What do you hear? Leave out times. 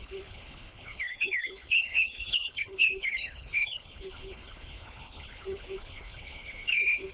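Several forest birds chirping and trilling in overlapping high calls throughout.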